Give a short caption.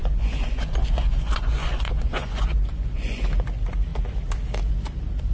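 Light clicks, taps and rustles of a Wiha screwdriver and bit set being handled.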